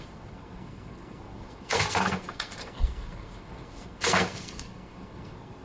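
Handling noise from opening a trading-card box and its clear plastic card case: a burst of rustling about two seconds in, a soft low thump about a second later, and a second short, louder burst just past four seconds.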